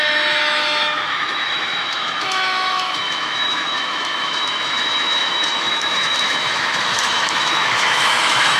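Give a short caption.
Model locomotive's DCC sound decoder, playing a Class 88 sound file in diesel mode through its small speaker.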